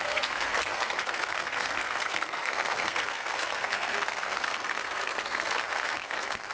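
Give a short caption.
A large audience applauding steadily in a long ovation.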